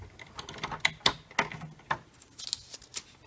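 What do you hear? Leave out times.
Scattered light clicks and taps as a cardboard ribbon take-up core and ribbon roll are handled and snapped into the plastic spindle holders of a Zebra GK420T thermal-transfer label printer.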